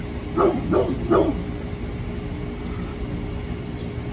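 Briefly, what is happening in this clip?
Brindle pit bull barking.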